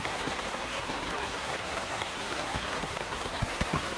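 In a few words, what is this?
rain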